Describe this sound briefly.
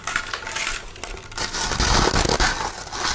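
Bites into a packed ball of freezer frost.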